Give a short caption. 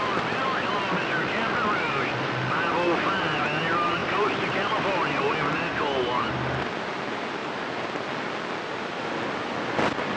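CB radio receiving on a weak signal.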